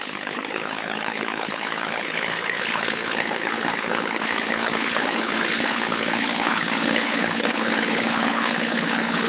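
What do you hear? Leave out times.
Escort 340 tractor's diesel engine pulling a disc harrow through the soil under heavy load.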